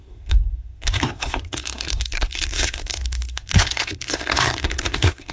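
Foil wrapper of a trading-card pack crinkling and tearing as it is opened, in dense crackles mixed with sharp clicks. It starts after about a second of quiet, with one hard click about three and a half seconds in.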